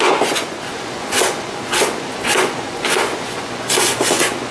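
Chef's knife slicing through Japanese eggplant and red bell pepper on a plastic cutting board. The cuts come singly about every half second, each a short sharp stroke, with a quick run of several cuts a little past the middle.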